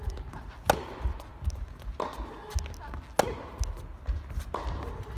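Tennis rally: a ball struck back and forth with rackets, a sharp hit about every second and a quarter, with lighter ball bounces between the strokes.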